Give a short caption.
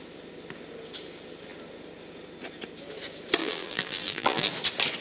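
Tennis ball bounced on an indoor hard court between points.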